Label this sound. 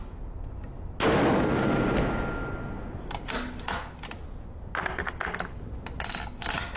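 gunshot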